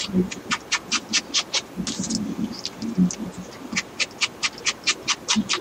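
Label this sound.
scratching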